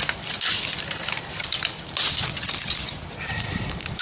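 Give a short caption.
Small campfire of kindling and tinder burning, crackling and popping irregularly.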